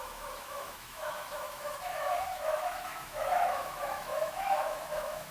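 An animal calling over and over in short, pitched bursts, about one to two calls a second.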